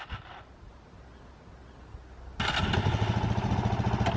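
Suzuki DR-Z400E's single-cylinder four-stroke engine: after a quiet spell it fires up about two and a half seconds in and runs with a steady, even thumping.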